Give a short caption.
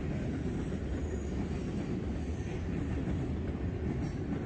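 Freight cars of a Norfolk Southern westbound manifest train rolling past at close range, a steady, loud rolling noise of steel wheels on rail.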